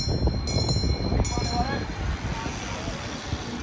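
A pack of track bikes passes close by with a high, steady whir of chains and tyres that fades after about two seconds. A low rumble of wind on the microphone and voices from the crowd run underneath.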